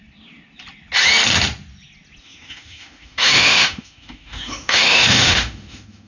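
Cordless impact wrench spinning lug nuts down onto wheel spacer adapter studs in four bursts: a short one at the start, then three of under a second each, about two seconds apart.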